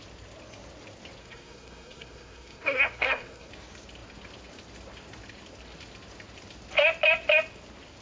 Green House Hostel, Puli Township - Frog calls
Frog calls
Zoom H2n MS+XY